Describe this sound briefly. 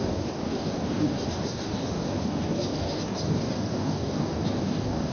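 Night ambience: a steady low background hum with an insect chirping at an even rate, high-pitched and faint.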